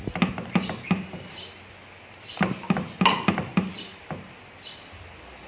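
Kitchen utensils being handled: light clicks and taps in two quick flurries, the first in the opening second and the second from about halfway through, with a few faint high squeaks between them.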